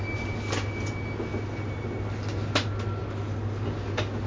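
Handling sounds as latex examination gloves are pulled on: four sharp clicks and snaps, the loudest about two and a half seconds in, over a steady low hum. A thin, high, steady whine fades out about halfway.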